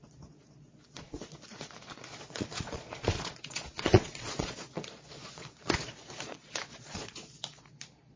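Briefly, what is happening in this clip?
Packaging being opened and handled: a cardboard carton and a plastic-wrapped pack of dog diapers crinkling, rustling and tearing.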